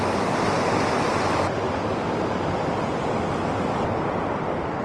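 Steady rushing of a mountain stream tumbling over rocks, a little quieter from about one and a half seconds in.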